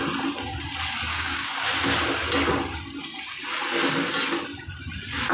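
Mushrooms sizzling in a hot wok just after sweet soy sauce goes in, stirred with a metal spatula that scrapes the pan, with one sharp knock of the spatula on the wok near the end.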